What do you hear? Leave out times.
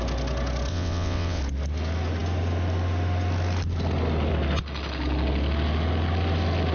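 Large gas engine of a tree-work machine running steadily: a constant low hum under a wide, noisy hiss, with a faint wavering tone above.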